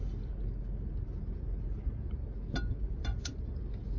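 Steady low hum inside a car cabin, with a few sharp clicks and taps about three seconds in.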